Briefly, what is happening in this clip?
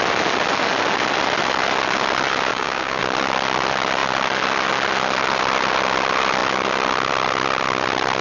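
Electric RC helicopter in flight heard from its onboard microphone: a steady rush of rotor wash and wind with a faint wavering motor whine.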